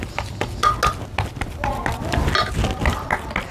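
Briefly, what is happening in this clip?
Hands patting and pressing warm besan barfi mixture flat in a steel plate.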